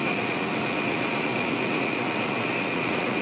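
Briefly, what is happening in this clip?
XPT diesel power car idling while standing at the platform: a steady engine hum with a constant high-pitched whine over it.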